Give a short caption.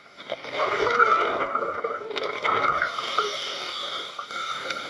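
Scuba diver breathing through a regulator underwater.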